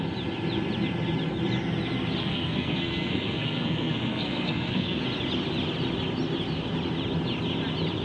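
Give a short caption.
A large flock of chicks peeping continuously in a dense chorus, over a steady low mechanical hum from the diesel brooder heater running.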